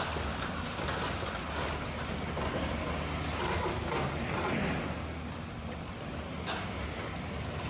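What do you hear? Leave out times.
Tracked demolition excavator's diesel engine running steadily as its attachment pulls at a concrete building.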